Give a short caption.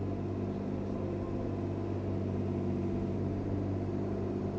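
Car engine held at a steady raised speed, its exhaust open with no gas-mask filter fitted.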